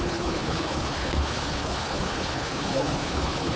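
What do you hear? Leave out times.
Street noise heard from a moving bicycle: a steady rumble of traffic and wind on the microphone.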